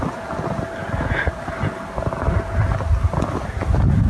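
Footsteps crunching through fresh snow, an irregular run of soft low thuds, with wind buffeting the phone's microphone.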